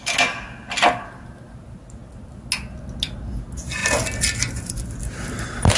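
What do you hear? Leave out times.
Scattered metal clicks and clinks of water pump parts and hand tools being handled while the impeller is pressed onto the pump shaft and its clearance checked.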